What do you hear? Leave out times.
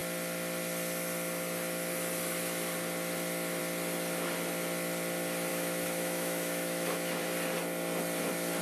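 Small electric pressure washer running steadily, a motor-and-pump hum with the hiss of its spray as it soaks mud off a side-by-side.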